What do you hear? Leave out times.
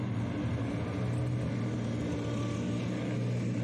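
Engines of pre-war vintage cars running, their note rising and falling.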